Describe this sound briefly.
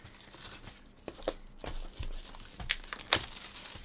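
Foil trading-card pack wrappers being torn open and crumpled, with the cards handled.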